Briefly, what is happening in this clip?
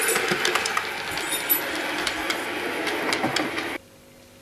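Model railway train running along the track: the tank locomotive's small electric motor whirs and the wheels click over the rail, a dense busy noise with scattered clicks.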